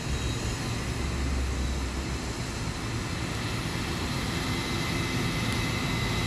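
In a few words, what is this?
construction machinery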